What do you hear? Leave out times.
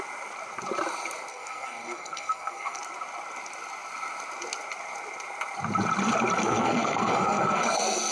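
Scuba diver breathing through a regulator underwater.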